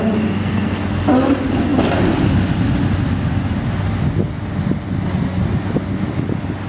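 Diesel engine of a long-reach excavator running steadily under load, with two sharp knocks about a second and a half and one and a half seconds in, then lighter clanks, as its grapple strikes the steel roof of a grain bin to knock it out.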